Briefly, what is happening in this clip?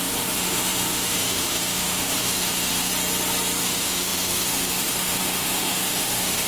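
Homemade band sawmill running steadily, its small gasoline engine driving the band blade through a log.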